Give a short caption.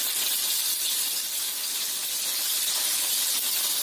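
Chicken pieces sizzling steadily in hot oil in a wok.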